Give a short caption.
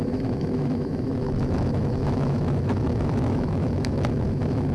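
Wind and road rumble picked up by a handlebar-mounted action camera on a moving bicycle, with a few faint clicks.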